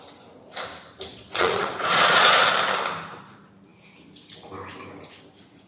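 People eating rice and curry with their hands. About one and a half seconds in comes a loud breathy rush of air through the nose or mouth that lasts about a second and a half, with faint eating noises around it.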